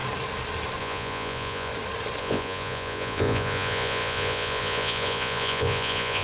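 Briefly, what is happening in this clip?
Chopped tomatoes, onions and ginger-garlic paste sizzling steadily in hot oil in a pot.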